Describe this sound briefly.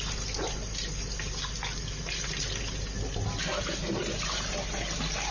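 A kitchen tap runs steadily into a stainless steel sink while hands rinse and turn over red peppers under the stream, with irregular small splashes and wet handling sounds.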